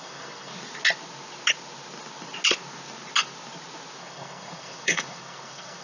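Five short, sharp clicks at irregular intervals over quiet room tone, the third and last of them doubled.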